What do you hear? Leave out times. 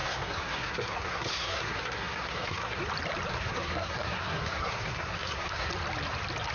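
River water rushing steadily through an aluminium sluice box, with scoops of wet gravel fed into its head.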